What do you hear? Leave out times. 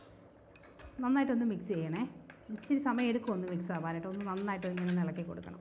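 Metal spoon stirring a paste in a ceramic bowl, clinking and scraping against its sides.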